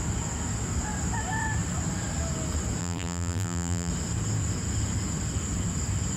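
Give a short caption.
Steady high-pitched chorus of crickets and other insects, faint.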